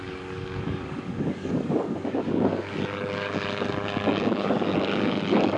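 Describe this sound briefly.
Silence Twister aerobatic plane's propeller engine droning through its display routine. The engine note slides down in pitch a few times as the plane passes and manoeuvres.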